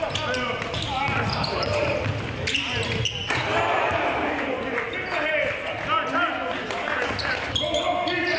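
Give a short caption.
Basketballs bouncing on a hardwood gym floor during a full-court scrimmage. Constant overlapping voices from players and onlookers echo through the large gym.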